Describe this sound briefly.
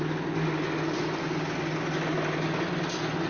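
Rattan sizing machine running with a steady hum and a continuous rolling noise as its rollers draw a rattan pole through, with a few faint ticks now and then.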